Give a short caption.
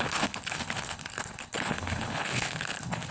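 Crisp crust of a bagel-style loaf being squeezed and torn apart by hand.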